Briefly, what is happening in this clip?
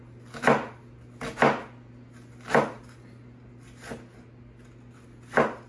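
Kitchen knife dicing a shallot on a cutting board.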